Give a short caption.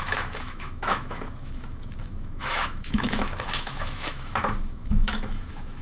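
Rustling and crinkling of trading-card pack wrappers and packaging as hands dig through a bin of packs and tear one open, in irregular handling noises.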